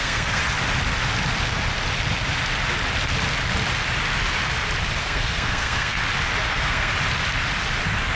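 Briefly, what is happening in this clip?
Riverside Geyser erupting: a steady rushing hiss of the water jet and of the spray pouring down onto the Firehole River, much like heavy rain, with a low rumble underneath.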